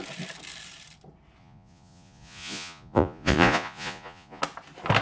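Kitchen worktop handling sounds: a brief hissing rustle, a short pause, then a run of sharp knocks and clicks as containers and utensils are handled and set down, thickest near the end.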